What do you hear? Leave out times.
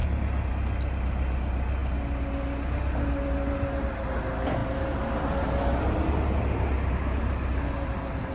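Volvo EW140B wheeled excavator's diesel engine running under load, with the hydraulic whine rising and falling in pitch as the boom and arm are moved.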